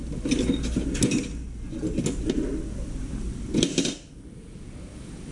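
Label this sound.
hand tools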